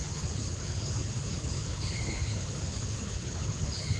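Tropical forest ambience: insects keep up a steady high-pitched drone while a short two-note call repeats about every two seconds, over a low rumble.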